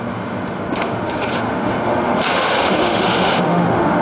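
Keyless chuck of a cordless drill being twisted by hand to clamp a reamer, giving a rough rasping scrape of about a second past the middle.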